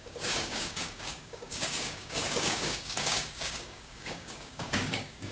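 Plastic shopping bag rustling and crinkling in irregular bursts as it is rummaged through.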